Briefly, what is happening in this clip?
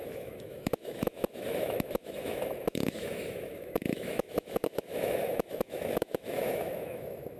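A fireworks display heard at close range, with many sharp bangs and crackles coming thick and fast as rockets launch and shells burst.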